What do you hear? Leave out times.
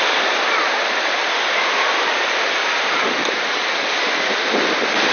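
Sea surf washing onto the beach as a steady rushing hiss, with faint voices of people nearby and a few light knocks.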